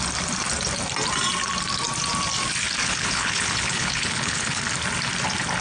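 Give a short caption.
Tofu blocks pan-frying in hot oil in a stainless steel skillet: a steady crackling sizzle.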